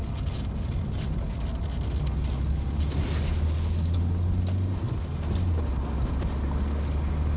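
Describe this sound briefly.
Peugeot 205 1.6's four-cylinder petrol engine pulling the car along, heard from inside the cabin as a steady low drone mixed with tyre and road noise.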